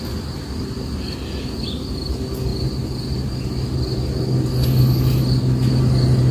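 Bumblebee buzzing with a steady low hum as it works a dahlia bloom, growing louder about two and a half seconds in. A faint, steady high chirring of crickets runs underneath.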